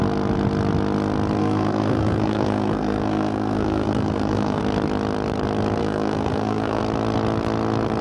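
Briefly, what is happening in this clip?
2021 Husqvarna 701 Supermoto's single-cylinder engine with a Wings aftermarket exhaust, cruising under steady throttle, its note holding nearly level with only slight rises and falls. A steady rush of wind and road noise runs underneath.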